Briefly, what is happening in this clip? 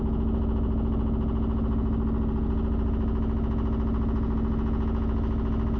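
Sailboat's inboard diesel engine running steadily under motor, a constant drone.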